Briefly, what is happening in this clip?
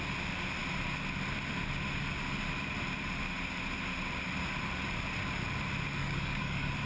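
Twin engines and pusher propellers of a Lockwood Aircam drone steadily through a float-mounted action camera, with wind noise over them.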